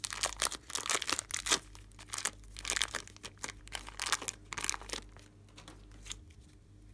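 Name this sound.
plastic wrapper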